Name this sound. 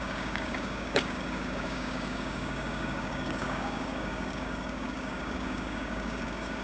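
hum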